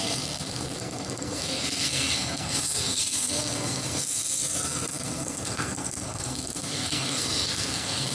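Batter-coated bottle gourd slices sizzling as they are laid one by one on a hot iron tawa. The sizzle flares up twice around the middle.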